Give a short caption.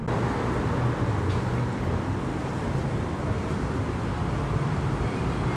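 Steady street noise of road traffic, with a low rumble.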